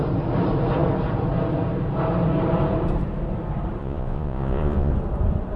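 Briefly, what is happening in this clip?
Jet engines of a twin-engine widebody airliner climbing out overhead after takeoff: a steady rumbling roar with a faint whining tone, slowly fading as the plane draws away.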